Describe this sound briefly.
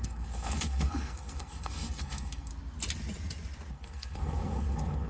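Wood fire crackling under an iron wok, with scattered pops and clicks over a steady low rumble.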